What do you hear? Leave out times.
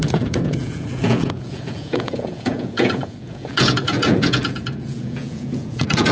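A vehicle's engine running at a steady low hum, with knocks and rattles over the ride, heard from inside the vehicle.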